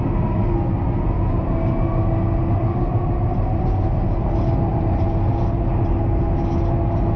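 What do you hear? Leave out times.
John Deere 550K crawler dozer running at work.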